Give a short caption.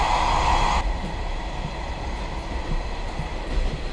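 Rebuilt KiHa 40-series diesel railcar slowing into its terminal station, heard from inside the carriage.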